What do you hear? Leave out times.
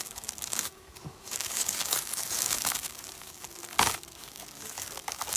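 Dry leaves, pine needles and twigs rustle and crackle in repeated bursts as porcini mushrooms are pulled up from the forest floor.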